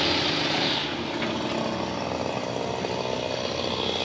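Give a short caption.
A trailer-mounted leaf loader's gas engine running steadily.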